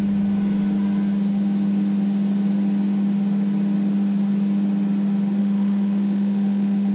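Steady low mechanical hum, one even tone that holds without change.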